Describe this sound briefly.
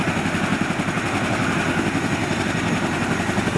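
Helicopter running: a loud, steady turbine-and-rotor noise with a fast pulsing beat.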